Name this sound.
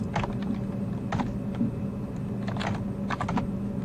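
computer keyboard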